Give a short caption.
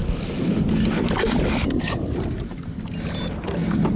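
Boat motor humming steadily on the water.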